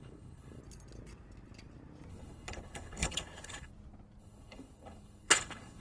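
Light rustling and clinking handling sounds with scattered small clicks, busiest a little before halfway, then a single sharp click or knock about five and a half seconds in.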